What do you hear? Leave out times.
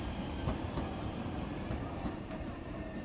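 A city tram passing close by on street rails: a low rumble of wheels on track with scattered clicks.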